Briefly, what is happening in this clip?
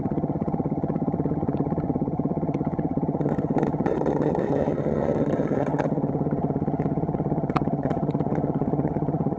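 Enduro motorcycle engine idling steadily at an even, unchanging pitch.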